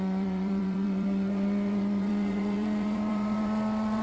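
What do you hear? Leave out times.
Renault Clio race car engine heard from inside the stripped cabin, pulling slowly at low speed. The revs climb gently.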